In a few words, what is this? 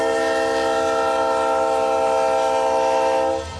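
train horn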